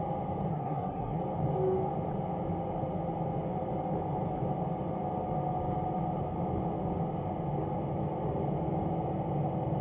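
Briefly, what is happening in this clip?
Diesel railbus running slowly, heard from inside the passenger cabin: a steady hum of engine and running gear, with no change through the stretch.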